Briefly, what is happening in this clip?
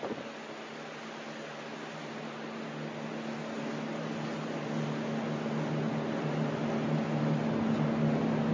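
Strong wind buffeting the microphone over rough sea.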